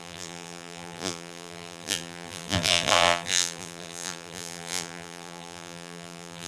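Scissors snipping thin black cardstock to cut a dovetail into the end of a paper banner: a few light clicks, then a short run of crisp cuts and clatter about three seconds in, the loudest moment, followed by light paper handling.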